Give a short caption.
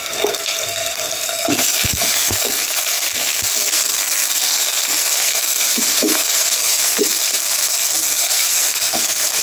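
Ginger-garlic paste sizzling in hot oil in a nonstick pan.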